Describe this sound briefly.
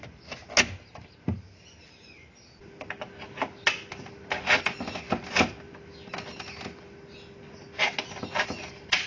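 Sharp metallic clicks and taps as steel hinge pins are slid into the hinges joining the bed panels and knocked home, coming in clusters with short pauses between them.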